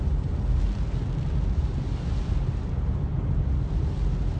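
Steady low rumble of road and tyre noise heard inside a car driving on a rain-soaked, flooded road, with a fainter even hiss above it.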